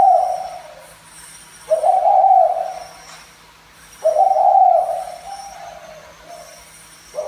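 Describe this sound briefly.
Caged spotted dove cooing.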